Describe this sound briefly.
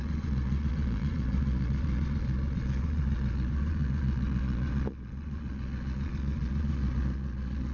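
EMD GR12W diesel locomotive's engine running with a steady low throb as it hauls a train of loaded mineral hopper cars.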